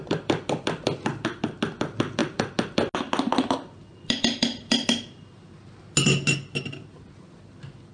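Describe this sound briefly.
A utensil beaten quickly by hand against a glass bowl, mixing a cake batter.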